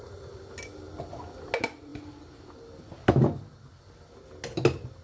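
Kitchen utensils and containers clinking and knocking as a seasoning is added to a frying pan: about half a dozen short sharp knocks, the loudest about three seconds in.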